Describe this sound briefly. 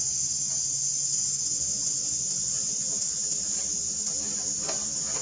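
Insect chorus: a steady, high-pitched drone with no break, and a few faint short sounds beneath it.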